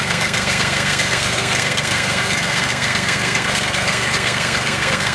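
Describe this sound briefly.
The small petrol engine of a walk-behind reaper runs steadily while the machine cuts standing grain, growing gradually louder as it comes closer.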